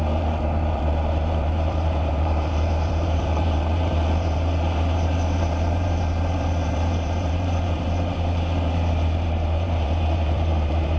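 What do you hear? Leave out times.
An engine running at a steady speed: a loud, constant low drone whose pitch holds even throughout.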